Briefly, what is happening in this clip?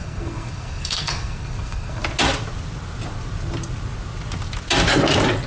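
Scattered clicks and creaks from a 3/4-inch drive breaker bar and socket strained under heavy torque (about 700 ft-lb).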